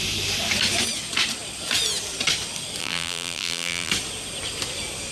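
A run of about seven sharp knocks or strikes, evenly spaced at roughly two a second, stopping a little past the middle, over a steady high-pitched hiss.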